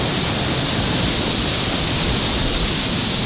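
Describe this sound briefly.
Whitewater rapids rushing steadily around a kayak in the current, a dense, loud hiss of churning water close to the boat.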